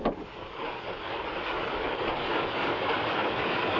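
Railway freight car rolling on yard track: a steady noise of wheels on rails that builds over the first second, with a faint high tone coming in near the end.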